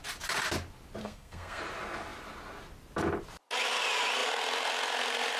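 Knocks and clatter of a fold-down MDF desk top being handled, loudest about half a second in. About three and a half seconds in, a sudden cut to a loud, steady rasping noise of wood being worked.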